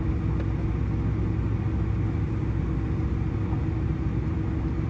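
Steady low drone and hum of a jet airliner's engines and airframe heard from inside the passenger cabin as the plane rolls along the ground, even in level throughout.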